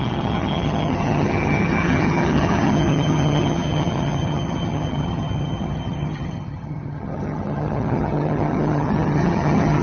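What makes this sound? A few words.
truck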